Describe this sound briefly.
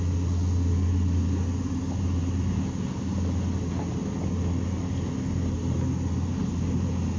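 Steady low motor hum, as of an engine running nearby, with a faint high steady whine above it.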